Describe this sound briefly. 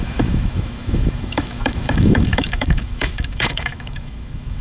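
Thin ice on swimming-pool water being jabbed and broken with a wooden stick: sharp cracks and glassy clinks of breaking ice.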